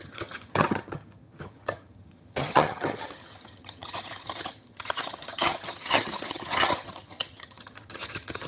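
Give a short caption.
A hockey card blaster box and its foil card pack being opened by hand: irregular crinkling and tearing of cardboard and wrapper, coming in louder spurts several times.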